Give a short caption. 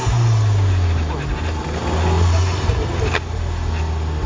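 KTM X-Bow's turbocharged four-cylinder engine pulling away and accelerating.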